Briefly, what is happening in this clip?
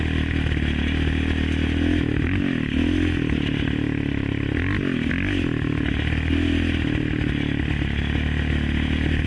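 Yamaha Raptor 700 ATV's single-cylinder four-stroke engine running through an Alba Racing aftermarket exhaust and race ECU tune, its pitch rising and falling as the throttle is worked on the trail. A few short knocks and clatter come through now and then.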